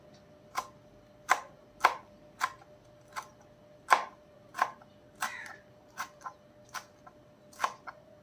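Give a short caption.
Kitchen knife chopping green chillies finely on a plastic cutting board.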